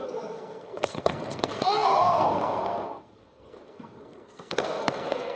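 Excited yelling and cheering from a group of riders in a large, echoing hall, loudest in a long shout a little after one and a half seconds in, with a few sharp knocks on the concrete floor around it.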